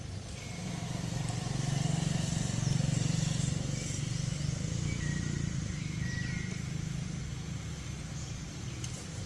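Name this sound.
vehicle engine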